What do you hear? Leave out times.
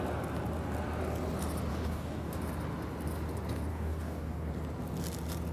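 A steady low rumble with wind noise on the microphone, and scattered faint crackles.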